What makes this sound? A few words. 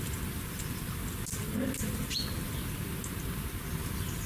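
bird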